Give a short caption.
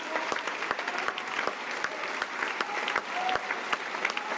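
Theatre audience applauding steadily through curtain calls, a dense mass of clapping at an even level, with some voices in the crowd mixed in.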